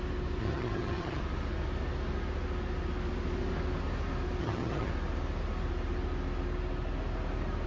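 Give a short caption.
Heavy diesel engine running steadily at a constant speed, a deep rumble with a steady hum over it.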